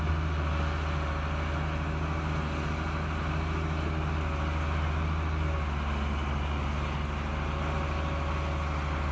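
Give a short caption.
Small crawler bulldozer's diesel engine running steadily under load as it pushes mud through shallow water.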